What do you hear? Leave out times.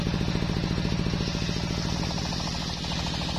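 Belt-driven table circular saw with its drive engine running at a steady hum.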